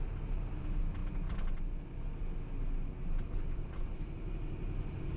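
Steady engine and road noise inside the cab of a Mitsubishi Fuso Super Great heavy diesel truck cruising on an expressway.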